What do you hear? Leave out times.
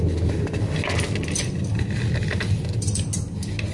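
Scattered light clicks and clinks of kitchen items being handled, over a steady low hum.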